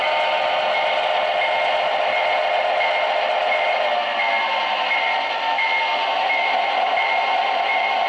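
Lionel O-gauge diesel locomotive slowing to a stop: its running sound drops in pitch about two and a half to four and a half seconds in, then carries on steady. A high pulsing tone repeats about twice a second throughout.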